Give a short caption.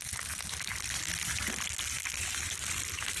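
Bacon sizzling in a cast-iron skillet over a campfire: a steady hiss with many quick pops and crackles of spattering fat.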